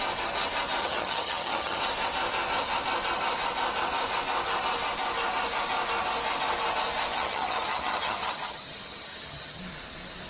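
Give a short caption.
Sound decoder of a TT-scale model steam locomotive playing steady rhythmic steam chuffing through its small speaker.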